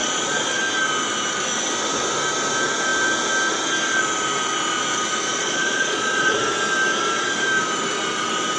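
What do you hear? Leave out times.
Rotovac DHX carpet extraction cleaner running steadily, its vacuum motors giving a constant whine with two high tones that waver slightly, as the rotary cleaning head scrubs and extracts along the carpet.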